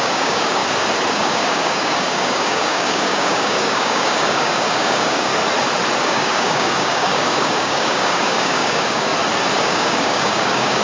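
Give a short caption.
Fast mountain river running in whitewater over rocks.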